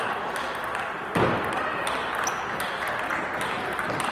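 Table tennis balls clicking off rackets and tables during rallies, sharp light ticks several times a second over the hum of a sports hall, with one louder thump about one and a half seconds in.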